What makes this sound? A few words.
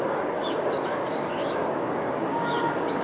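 bird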